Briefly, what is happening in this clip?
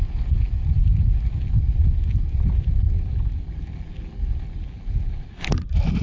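Low rumble of wind on the microphone.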